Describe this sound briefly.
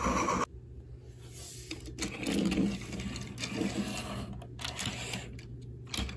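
Scattered light clicks and knocks of plastic toy vehicles being handled on a tabletop: a VTech toy train and its trailer being moved about.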